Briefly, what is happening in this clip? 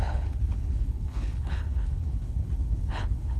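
A woman breathing hard in short gasps and heaving breaths, as with physical effort, over a steady low rumble.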